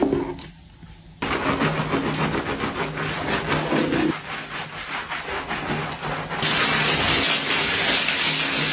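A pump bottle of body wash is pressed about four times in quick succession onto a mesh bath pouf, each press a short squelching click. Then comes a steady rush of shower water with rubbing as the arm is lathered. About six seconds in, the spray gets louder and brighter as the lather is rinsed off, and it stops near the end.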